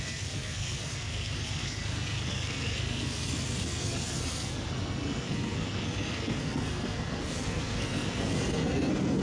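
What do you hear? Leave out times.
Amtrak Acela Express train moving past along the platform: a steady low hum from the electric power car.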